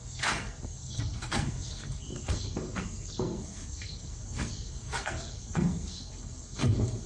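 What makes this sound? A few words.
footsteps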